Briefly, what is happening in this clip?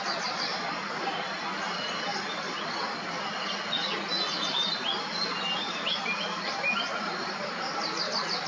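Small birds chirping and trilling, many short high calls overlapping over a steady background hiss.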